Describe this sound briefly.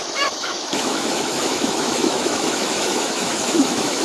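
A hen clucking and squawking in a run of short calls over the steady rush of a rocky mountain stream.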